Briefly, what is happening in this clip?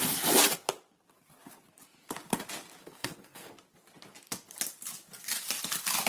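Clear plastic packing tape being pulled and torn off a cardboard shipping box, with crinkling tape and rustling cardboard.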